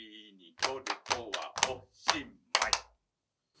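Hand claps and foot stamps in a quick body-percussion rhythm, about eight sharp strikes over two seconds, with the rhythm words chanted along.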